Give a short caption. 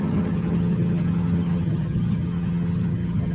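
Miele W3371 washing machine spinning with an unbalanced load: a steady hum.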